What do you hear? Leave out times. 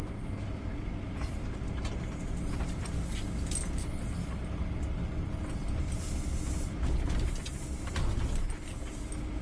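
Roadtrek camper van driving slowly, heard from inside the cab: a steady low engine and road rumble with jingling and rattling from the cabin.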